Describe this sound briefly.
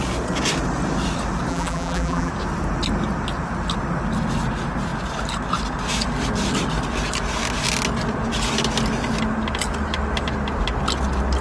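Close-up eating of fried catfish and french fries: chewing, with scattered small clicks and scrapes from handling the styrofoam takeout trays, over a steady low hum in the car cabin.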